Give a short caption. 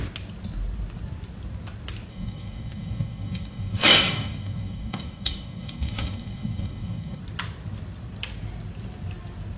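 Log fire crackling in a fireplace: sharp, scattered pops and snaps from the burning wood.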